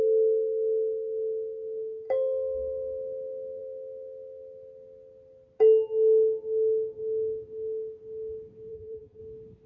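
Hokema sansula, a kalimba on a frame-drum skin, plucked on the same tine three times a few seconds apart, each note ringing out and fading. After the last pluck the note wavers, swelling and dipping about twice a second as it dies away.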